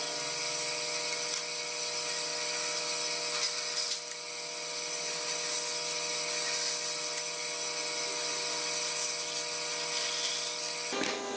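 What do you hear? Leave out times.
Band saw running and cutting notches into a wooden board: a steady machine whine with a rasp of the blade through wood.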